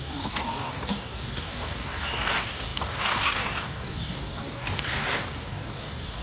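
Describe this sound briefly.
Steady high-pitched insect drone.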